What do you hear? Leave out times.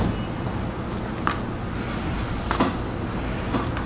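Oreo sandwich cookies being chewed, with a dozen or so faint irregular crunches and clicks over a steady low room hum.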